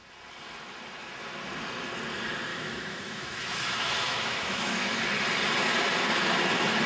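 A rushing, jet-like noise that builds gradually louder over several seconds, with no clear pitch.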